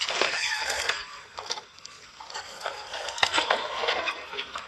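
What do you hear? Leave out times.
Scale RC crawlers' small electric motors and gearboxes whining as they crawl over rock, in bursts of throttle.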